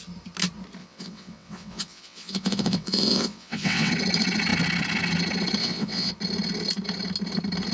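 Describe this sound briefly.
An electric power tool's motor running with a steady hum and a hissing grind, the kind made by abrasive working metal.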